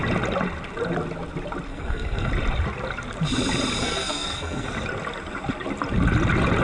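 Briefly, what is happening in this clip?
Scuba diver breathing through a regulator, heard underwater.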